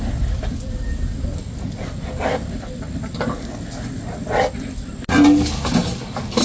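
Domestic poultry (geese and chickens) calling briefly a few times over a low, steady rumble.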